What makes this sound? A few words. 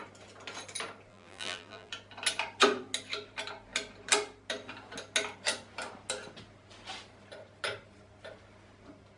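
hand tool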